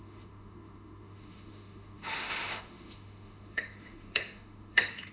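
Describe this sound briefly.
Metal fork and knife clinking and scraping on a ceramic plate while cutting a soft spinach omelette.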